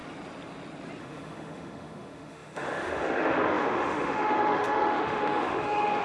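A quiet rush of wind and water, then an abrupt cut about two and a half seconds in to a louder engine drone with a steady whine over a rushing noise.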